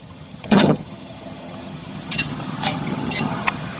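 Handling noise around the engine: a dull thump about a second in, then a few scattered light clicks.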